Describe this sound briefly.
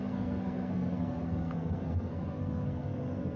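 Interior running noise of a Hannover-built TW 6000 tram in motion: a rumble of wheels on the rails with a faint steady whine.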